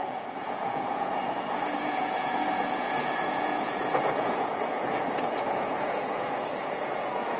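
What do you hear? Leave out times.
JR East E233-series electric commuter train running on the line, heard from inside a motor car: a steady rumble of wheels on rail with a few faint steady humming tones from the traction equipment and occasional light clicks.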